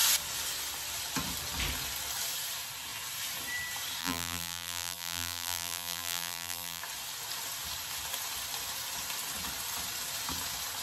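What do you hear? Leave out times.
Sliced pork sizzling in hot oil in a wok as it is stirred with a spatula, with occasional knocks of the spatula against the pan.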